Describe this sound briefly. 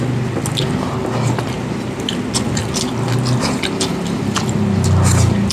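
Close-miked eating: irregular crisp crunching bites and chewing of fried food, likely the crisp fried galunggong fish.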